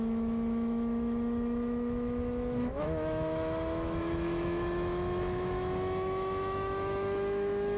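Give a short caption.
Ferrari 430 Scuderia's straight-piped 4.3-litre V8 exhaust running at a steady note.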